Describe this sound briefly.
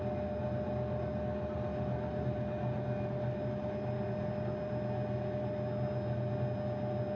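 Hughes 500 helicopter cabin noise in flight.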